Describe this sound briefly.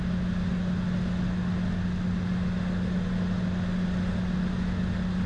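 VW Golf Mk2's 2.0-litre 16-valve ABF four-cylinder engine at high revs as the car keeps accelerating at about 190 to 210 km/h, heard from inside the cabin. The engine drones steadily, its pitch creeping slowly upward, over a constant rush of road and wind noise.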